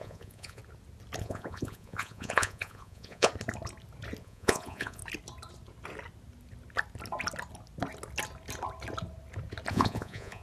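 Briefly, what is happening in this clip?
A dog eating cereal from a bowl: irregular chewing, crunching and wet lapping, with many sharp clicks scattered throughout.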